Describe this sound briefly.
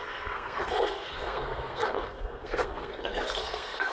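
Meat and vegetables sizzling in a hot cast-iron cauldron as a wooden spoon stirs them, with repeated scrapes and knocks of the spoon against the pot.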